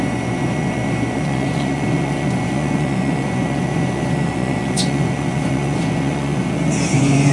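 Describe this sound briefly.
Steady low machine hum with a thin high whine, broken by a few faint short clicks.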